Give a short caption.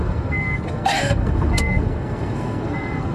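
Steady road and engine noise inside a moving car's cabin.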